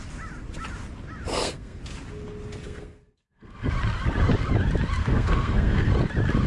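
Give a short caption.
Strong wind buffeting the microphone.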